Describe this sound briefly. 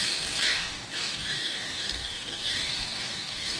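Schumacher Cat 2000 EC RC buggy's brushless motor whining, the pitch rising and falling with the throttle, as the car runs and jumps on a concrete floor. Sharp clacks as it lands and hits the ground.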